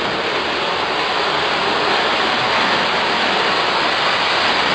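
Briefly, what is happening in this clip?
OO scale model trains running on the layout: a steady rushing rumble of small electric motors and metal wheels rolling on the track.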